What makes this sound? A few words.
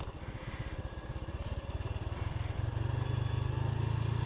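motorbike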